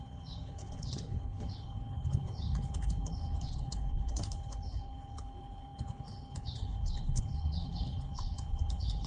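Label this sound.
laptop keyboard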